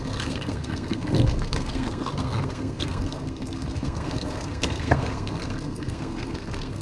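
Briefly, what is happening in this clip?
A pot of tomato rice and potatoes simmering while a spatula stirs it, scraping and tapping against the pot.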